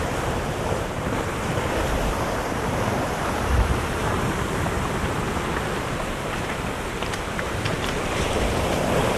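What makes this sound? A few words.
waves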